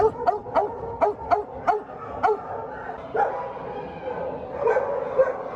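Dogs barking in animal shelter kennels: a quick run of sharp barks through the first two and a half seconds, a few more near the middle and towards the end, over a steady din of other dogs barking.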